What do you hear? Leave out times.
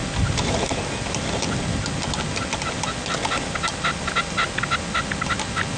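Red-legged partridge calling.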